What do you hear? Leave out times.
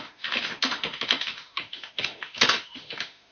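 Computer keyboard typing.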